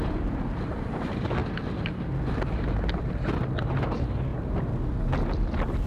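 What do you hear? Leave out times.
Storm wind buffeting the microphone, a loud low rumble with scattered sharp ticks.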